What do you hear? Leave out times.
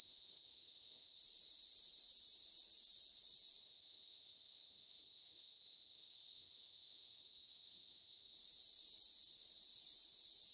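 A steady, high-pitched insect chorus that never pauses or changes.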